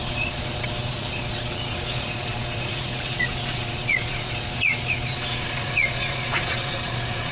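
Birds calling with a handful of short chirps near the middle, over a steady low hum, with a single sharp click about six and a half seconds in.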